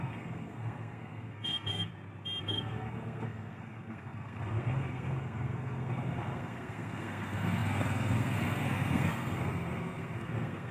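JCB 3DX backhoe loader's diesel engine running steadily as it works, with four short high-pitched beeps in two pairs about one and a half seconds in. A broader rush of vehicle noise builds over the last few seconds.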